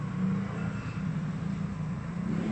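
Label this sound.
vehicle engine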